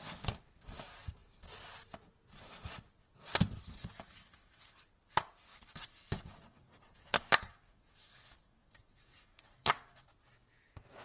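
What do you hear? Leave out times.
Gloved hands handling a Razer Barracuda X wireless headset on a table: soft rubbing broken by a series of sharp plastic clicks and taps as the earcups and headband are moved.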